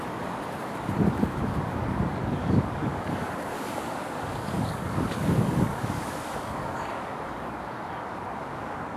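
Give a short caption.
Steady wind noise buffeting the microphone, with leaves rustling.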